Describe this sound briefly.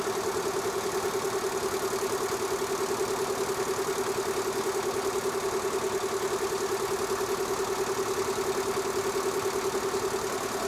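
Level-crossing warning bell ringing continuously, a steady rapid ringing, while the crossing is closed for a train.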